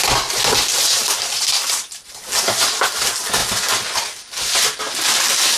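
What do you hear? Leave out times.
Packaging crinkling and rustling as a water filter cartridge is unpacked by hand, with crackles and small knocks, stopping briefly a few times.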